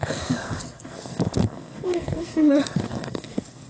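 Handling noise from a handheld camera being moved about: soft rustling, then two sharp knocks close together about one and a half seconds in. A child's voice makes a few short, quiet sounds a little later.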